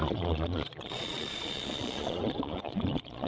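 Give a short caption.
Scuba breathing underwater: exhaled bubbles gurgling and bubbling from a diver's regulator.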